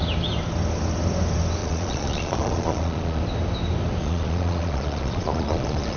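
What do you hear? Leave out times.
Outdoor ambience: small birds chirping.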